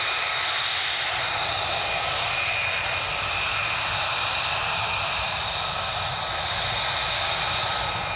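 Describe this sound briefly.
Lockheed Martin F-35A Lightning II jet fighters taxiing, their single Pratt & Whitney F135 turbofan engines at taxi power.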